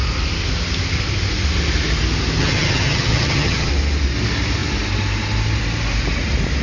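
Steady low rumble of road traffic, with an even hiss above it.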